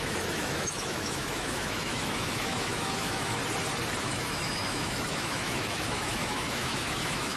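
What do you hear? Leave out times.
Steady hiss of heavy rain and tyres on a flooded city street, with vehicle traffic passing through standing water.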